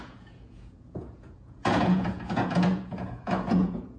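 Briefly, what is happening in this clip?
Microwave glass turntable tray and its plastic turntable parts being lifted out and set back in, knocking and clattering in several short bursts. The tray won't sit right because the turntable drive stands up too far.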